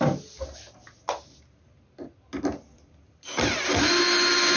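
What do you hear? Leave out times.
Cordless drill-driver backing out bolts to take off the 150 A fuse.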